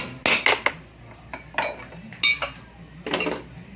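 Hammer blows on a long steel bar driving out the upper steering-head bearing race of a Yamaha Mio scooter, sharp clanging metal-on-metal strikes with a ringing tail. Three quick blows at the start and two more spaced a second or so apart, then a short clatter about three seconds in.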